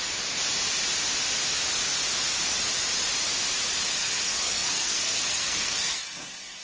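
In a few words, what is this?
steam locomotive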